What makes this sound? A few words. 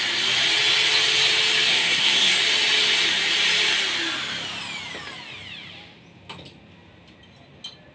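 electric drill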